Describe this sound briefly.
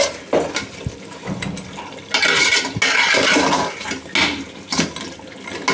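A cooking spoon scraping and clinking in a pot while stirring a thick duck curry with potatoes, so the nearly dry masala doesn't stick to the bottom. The sounds are scattered.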